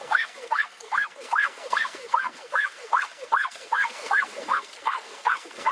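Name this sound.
animal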